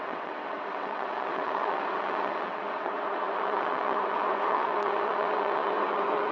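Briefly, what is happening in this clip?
Honda Helix CN250 scooter's single-cylinder engine running at a steady highway cruise of about 50 mph, mixed with the rush of wind and road noise at the rider's seat. A steady hum with no change in speed.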